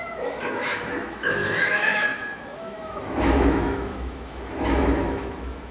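A child actor imitating a pig, grunting and oinking in several separate outbursts.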